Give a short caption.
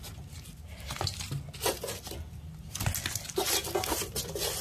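Baked potatoes being set one at a time into a metal bowl onto a tin plate: irregular light knocks and scrapes of potato on metal, with rustling from the handling.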